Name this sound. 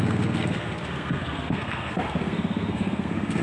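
engine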